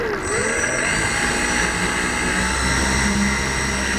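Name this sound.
model aircraft motor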